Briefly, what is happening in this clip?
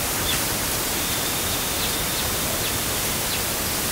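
Steady hiss from a trail camera's microphone, with a few faint scattered clicks and ticks.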